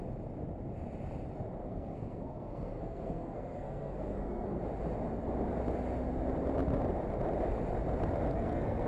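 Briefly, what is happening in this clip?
Motorcycle engine running.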